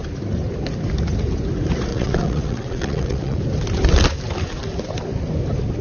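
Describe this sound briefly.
A close flock of feral rock pigeons feeding: a steady mass of low cooing with scattered sharp clicks.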